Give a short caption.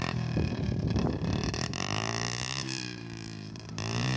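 Small dirt bike engine running, with rises and falls in pitch as the throttle is worked.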